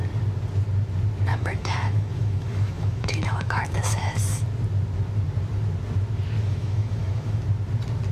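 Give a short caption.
A woman whispering softly in short spells, with a few brief rustles of cards or paper, over a steady low hum.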